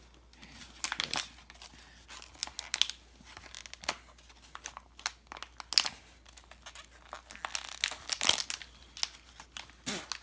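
Paper toy packaging being torn open and crinkled by hand, in irregular short rips and crackles, loudest a little past the middle.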